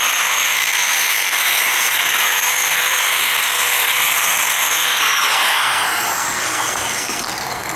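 Handheld angle grinder polishing the face of a hardened steel axe head, throwing sparks, with a steady high whine over a grinding hiss. About five seconds in it is switched off and winds down, its whine falling in pitch and fading.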